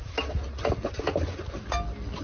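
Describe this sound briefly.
A wooden spatula stirring and turning shredded cabbage in an aluminium saucepan, with scattered knocks against the pot, a few ringing briefly.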